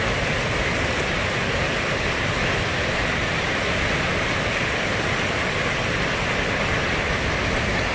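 Water cascading down a rocky mountainside: a steady, even rush with no breaks.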